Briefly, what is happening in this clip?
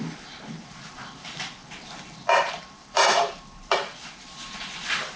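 Cooking clatter.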